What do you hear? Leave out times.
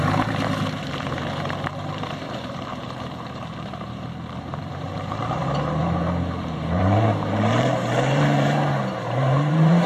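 Off-road 4x4 engines revving hard in repeated surges, pitch climbing and dropping again and again, as the trucks push through deep mud ruts.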